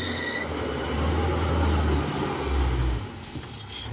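Engine of a tracked rice-hauling cart running hard under load as it tries to pull out of deep mud, its pitch shifting, with a high whine that stops about half a second in; the engine eases off a little after three seconds.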